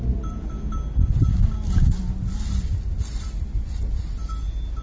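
Livestock bleating, with a few low knocks partway through.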